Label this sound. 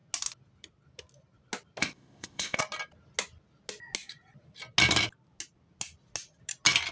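plastic parts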